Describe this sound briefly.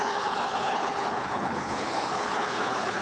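Highway traffic passing at speed: a steady rush of tyre and wind noise, with vehicles going by in the lanes beside a roadside traffic stop.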